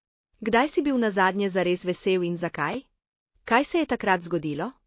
Speech > Solo speech
1. VESELJE - Osebna izkušnja
women, speech, questions, emotions, cards, happiness. The sounds were created using the WooTechy VoxDo app, where we converted the text with questions into an audio recording.